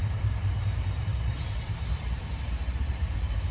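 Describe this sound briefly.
Freight train cars rolling past with a steady low rumble.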